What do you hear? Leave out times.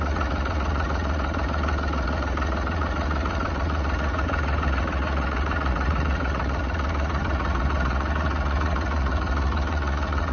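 Steady low drone of a tractor engine running.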